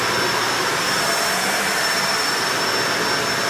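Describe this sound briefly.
Upright vacuum cleaner running continuously on nylon Berber carpet.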